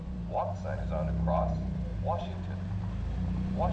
footsteps, traffic, traffic signals. recorded on H4N zoom recorder
23 January, 20:25